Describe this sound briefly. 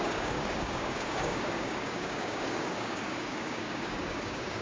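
Muddy floodwater rushing past in a fast torrent: a steady, dense rushing noise that keeps the same level throughout.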